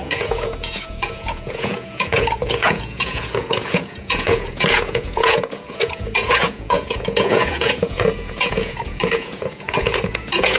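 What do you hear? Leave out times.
A cooking utensil knocking and scraping against a metal pot as raw pork bones are stirred and tossed, with quick, irregular clacks.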